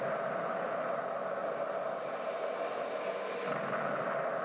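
Ukraina-5 16 mm film projector running with a steady mechanical whir, mixed with the film's own soundtrack, without speech, played through the projector's speaker.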